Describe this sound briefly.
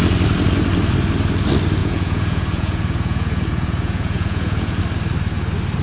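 BMW GS Adventure motorcycle engine idling steadily.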